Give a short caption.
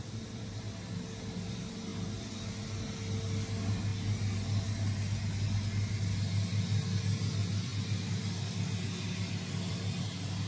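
Gnutti G359 multi-station machining center running.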